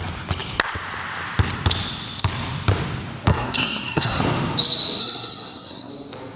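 A basketball dribbled hard on a gym floor, with sharp bounces every half second or so. From about a second in come high sneaker squeaks on the court, the longest near four and a half seconds in.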